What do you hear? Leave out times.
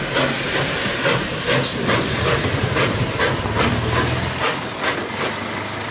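Porter steam locomotive hissing steam steadily.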